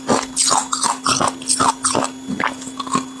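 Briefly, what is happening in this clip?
Hard clear ice being bitten and chewed close to the microphone.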